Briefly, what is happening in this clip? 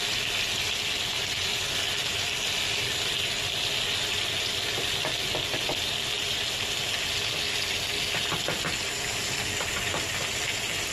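Buttered T-bone steaks sizzling steadily on a hot ridged grill plate, with a few sharp clicks of metal tongs and a spoon against the grill.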